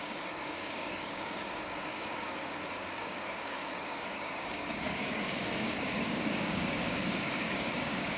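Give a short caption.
Ergin ER 4200 automatic carpet washing machine running, its rotating disc brushes scrubbing carpet on the conveyor: a steady mechanical running noise with a constant high hiss.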